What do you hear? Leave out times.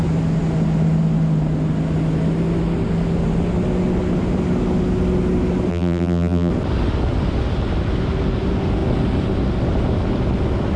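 Jet ski engine running at a steady cruising speed.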